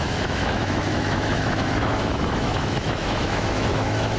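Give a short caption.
Honda CRF150L's single-cylinder four-stroke engine pulling under way, its pitch rising several times as the throttle is opened. Heard from on the bike with wind on the microphone.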